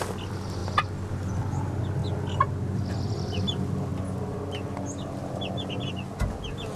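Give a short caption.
A flock of broiler chickens clucking in their coop.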